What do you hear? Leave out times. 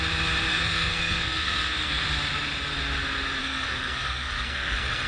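Go-kart engine heard from onboard, its pitch rising and falling again and again as the kart speeds up on the straights and slows into corners.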